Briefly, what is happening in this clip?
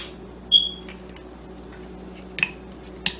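An egg being cracked against a glass bowl and broken open.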